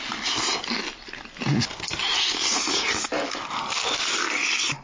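Close-up crunching of a bite into the crispy breaded crust of Popeyes fried chicken, a dense crackle of many sharp little snaps as it is bitten and chewed; it cuts off suddenly about four and a half seconds in.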